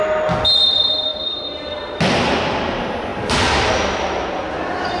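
A referee's whistle shrills for about a second and a half, then a volleyball is struck twice, about a second and a half apart, each hit ringing on in the echoing gym.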